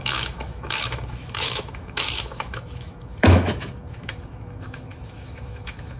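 Hand socket ratchet clicking in a run of small, fairly even ticks through the second half. Before it come several short scuffing noises and one loud knock about three seconds in.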